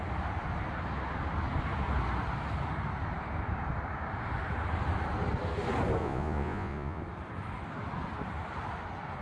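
Steady roar of highway traffic, with one louder vehicle going by about five and a half seconds in.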